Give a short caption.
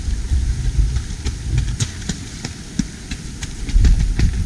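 Fast running footsteps on a stony, gravelly downhill trail, close to the microphone, over a heavy low rumble on the microphone.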